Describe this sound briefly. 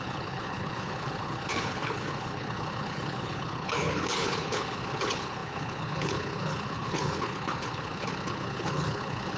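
John Deere 6115M tractor's diesel engine running steadily under load, powering the hydraulic crane of a forestry trailer, with a few steady tones over the engine hum. Short knocks and clunks of the grapple and logs come in clusters.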